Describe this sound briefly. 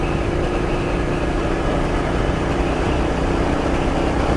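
Royal Enfield Interceptor 650's parallel-twin engine running at a steady cruise, under continuous wind and road noise on a helmet camera.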